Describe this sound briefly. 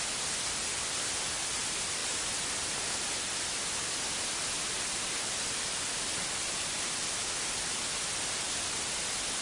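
Steady hiss of static, brighter toward the treble, with no change or other sound throughout.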